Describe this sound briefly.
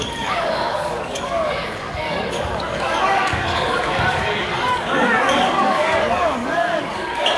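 A college basketball game heard from the stands of a large gym: a basketball bouncing on the hardwood court amid players' and spectators' voices, echoing in the hall.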